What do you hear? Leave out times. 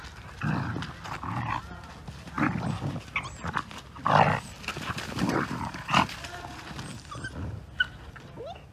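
Two dogs wrestling and scuffling.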